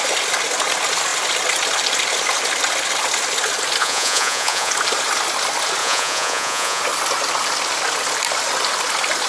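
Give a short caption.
Stream water rushing steadily over rocks and a small cascade in a narrow rock channel, with a few faint clicks here and there.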